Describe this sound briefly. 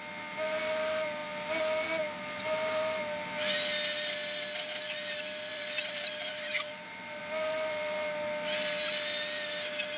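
Electric drill turning a hollow core bit that cuts into a concrete floor. The motor runs steadily.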